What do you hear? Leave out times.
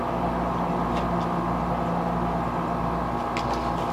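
Steady hum of a small electric motor, such as a room fan, running throughout.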